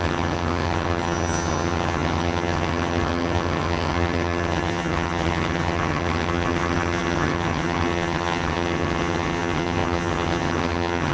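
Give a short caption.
Steady jet aircraft noise on an airport apron: a continuous, loud roar with a low hum and no distinct events.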